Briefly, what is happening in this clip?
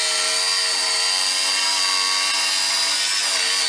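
Jigsaw cutting plywood along a scribed contour line, running steadily with a whine whose pitch wavers as the blade loads and eases.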